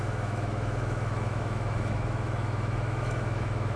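Farm vehicle's engine running at a steady speed while driving over a field track, heard from inside the cab as a constant low drone.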